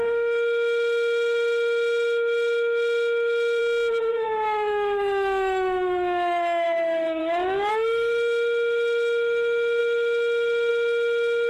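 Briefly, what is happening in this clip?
A 1938 Fedelco electromechanical siren sounding a loud wail.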